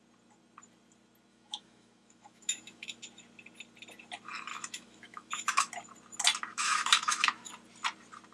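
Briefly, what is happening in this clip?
A flashlight's body, head and rubber switch cap being handled and pushed together by hand: scattered small clicks.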